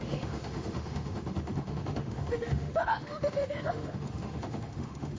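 Steady low rumble of a small fairground rollercoaster running along its track, heard from a rider's phone with wind on the microphone. A child says "wow" about two and a half seconds in.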